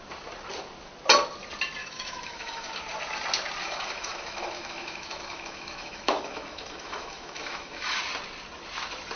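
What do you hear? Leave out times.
Kitchen sounds at a gas hob: chicken pieces frying quietly in a pan.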